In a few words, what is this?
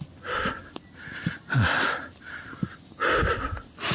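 breathing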